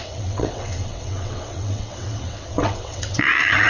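A person drinking juice from a glass: faint swallowing clicks over a low steady hum, then a loud breathy exhale near the end as the glass comes away from the mouth.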